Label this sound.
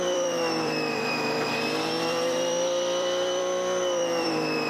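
pressure washer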